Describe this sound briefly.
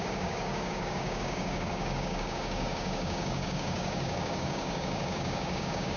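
Zing multi-head computerized embroidery machine stitching, running steadily.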